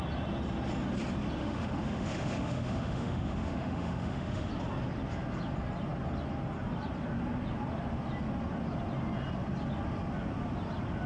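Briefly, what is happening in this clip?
Steady low background rumble.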